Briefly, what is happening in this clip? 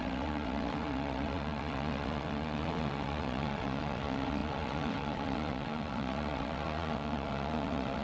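The Caterpillar C7 six-cylinder diesel engine of a Sandvik DX680 crawler drill rig running steadily at a constant speed, a low rumble with a steady hum.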